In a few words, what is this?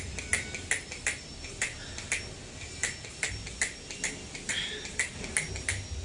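clicks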